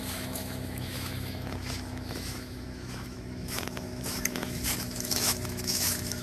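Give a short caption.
A steady low motor hum with several held tones.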